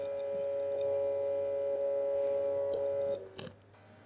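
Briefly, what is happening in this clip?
Stepper motor driven by an A4988 driver, giving a steady whine of two pitches as it drives the Y axis toward its limit switch for calibration.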